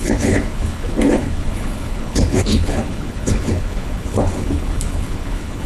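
Kitchen knife slicing pitted green olives on a wooden cutting board, the blade knocking on the board in short, irregular taps about once a second, with a quick run of cuts in the middle.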